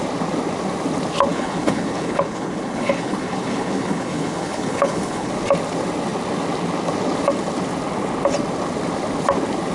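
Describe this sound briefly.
A stream flowing steadily.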